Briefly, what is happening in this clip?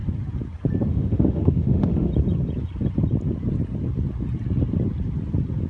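Wind buffeting the microphone.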